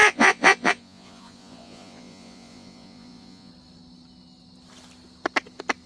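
Four loud duck quacks in quick succession; about five and a half seconds in, a quick run of four short, sharper notes.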